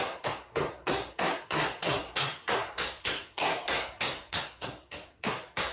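Hands patting rhythmically along the legs in a qigong meridian-tapping exercise, about four slaps a second, each sharp and quickly fading.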